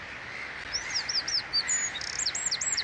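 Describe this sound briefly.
Eurasian wren singing: two loud bursts of fast, high, sweeping notes, each ending in a rapid trill.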